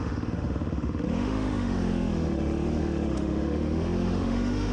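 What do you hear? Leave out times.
ATV engine running under way, its note rising and falling with the throttle.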